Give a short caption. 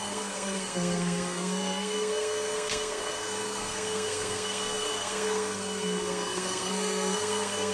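Vacuum cleaner running steadily.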